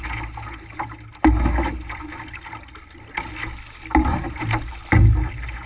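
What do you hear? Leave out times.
Canoe hull moving through choppy lake water, with water lapping and slapping against the bow.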